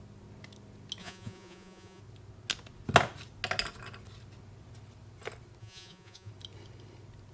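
Light clicks and taps of hands handling thin wires and small solder-seal connectors on a rubber mat, with the sharpest tap about three seconds in and a few quicker ticks just after.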